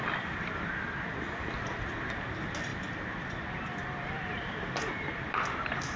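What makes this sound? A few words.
cricket bat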